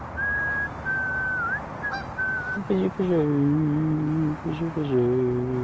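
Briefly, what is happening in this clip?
A thin, high whistled tone with small wiggles.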